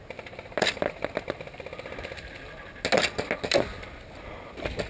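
Airsoft gunfire: a quick run of sharp cracks about a second in, then a second cluster of four about three seconds in, with a few fainter cracks near the end.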